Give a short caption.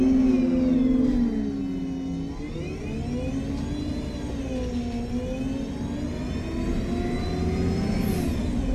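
MAN Lion's City G articulated bus running on its CNG engine with a Voith automatic gearbox, the loud drive-train whine rising and falling in pitch several times as the bus accelerates and shifts.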